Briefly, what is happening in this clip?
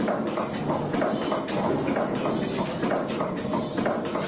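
Belt-driven crusher running with its big flywheel spinning, giving a fast, steady clatter of knocks.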